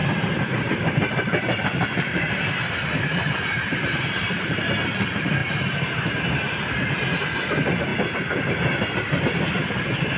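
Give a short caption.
Freight wagons rolling past at speed: a steady, loud rumble and clatter of steel wheels on the rails.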